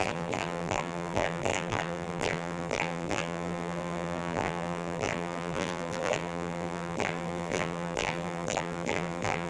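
Typing on a computer keyboard: irregular key clicks, a few a second, with brief pauses, over a steady low hum.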